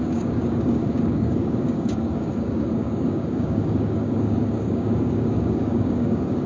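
Steady low road and engine rumble of a car driving at city speed, heard from inside the cabin.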